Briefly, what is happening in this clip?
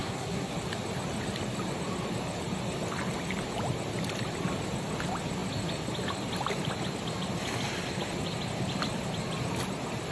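Steady rushing, water-like noise over a koi pond, with scattered faint small splashes as koi break the surface.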